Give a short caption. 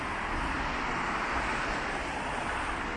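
Road traffic.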